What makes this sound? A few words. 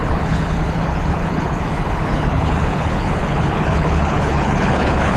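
car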